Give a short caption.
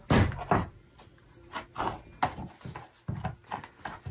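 Light rustling, scraping and knocks as a plastic lotion pump bottle and other small items are handled and fitted into a cardboard gift box.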